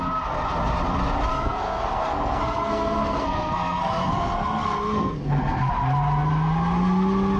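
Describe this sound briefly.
Drift car's engine revving hard through a drift run, its pitch climbing and falling with the throttle, with a few brief lifts, over the hiss of tyres sliding and squealing, heard from inside the roll-caged cabin.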